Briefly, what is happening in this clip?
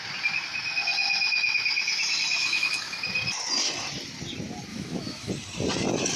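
Roadside traffic.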